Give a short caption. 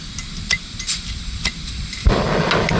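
A screw-on gas canister camping stove being lit: a series of light clicks.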